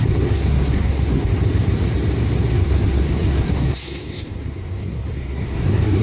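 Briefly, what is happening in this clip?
GE diesel-electric locomotive running close by.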